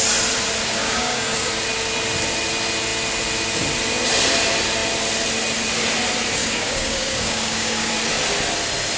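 LVD CNC press brake running through its bending steps: a steady mechanical hum with a held tone that stops a little before the end.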